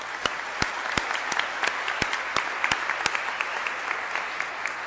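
An audience applauding, with a few sharp single claps standing out above the steady clapping.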